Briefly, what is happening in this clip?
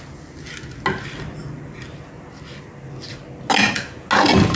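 A metal spoon stirring shredded raw papaya in a clay pot.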